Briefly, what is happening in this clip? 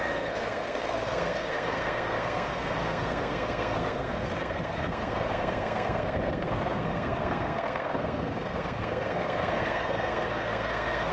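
Bell 412EP helicopter flying low and hovering, its four-blade main rotor and twin turboshaft engines running loud and steady.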